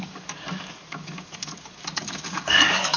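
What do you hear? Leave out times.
A utility knife scoring and cutting the plastic sheathing and paper off Romex (NM) electrical cable, with irregular scratching, rustling and small clicks as the cable jacket is peeled back and the wires are handled.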